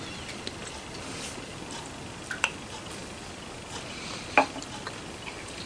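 Low steady hiss with a few faint, sparse clicks and small knocks; the loudest knock comes about two-thirds of the way through.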